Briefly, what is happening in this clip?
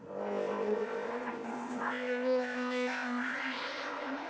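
Racing motorcycle engines at high revs, heard approaching.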